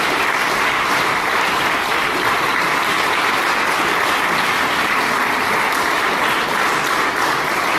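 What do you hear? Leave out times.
Audience applauding steadily.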